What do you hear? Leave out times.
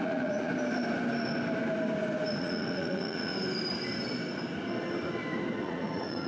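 JR East E233-series electric commuter train braking into the platform. Its motor whine falls in pitch as it slows, with thin, high wheel-and-brake squeals over the top, and the sound fades gradually as it comes to a stop.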